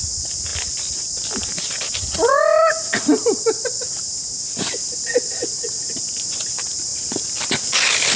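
Insects shrilling steadily in the trees, stopping shortly before the end. About two and a half seconds in comes a brief rising vocal cry, followed by a few faint short sounds.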